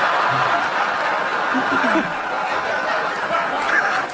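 Large audience laughing, a dense steady wash of laughter, with a brief chuckle from a single person around the middle.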